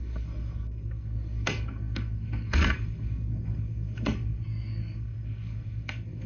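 A handful of sharp clicks and knocks, the loudest about two and a half seconds in, over a steady low hum.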